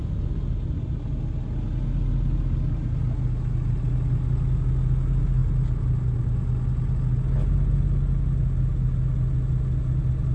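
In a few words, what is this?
truck engine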